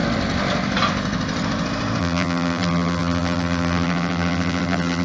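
A small engine idling steadily, a low, even drone with no change in speed.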